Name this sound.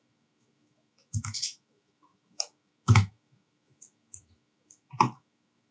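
computer mouse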